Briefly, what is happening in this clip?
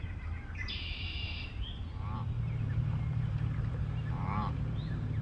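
Canada geese honking, a handful of separate calls spread out over the stretch, with short high-pitched chirps in between.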